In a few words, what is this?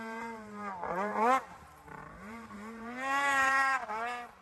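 snowmobile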